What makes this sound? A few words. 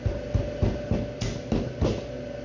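butcher knife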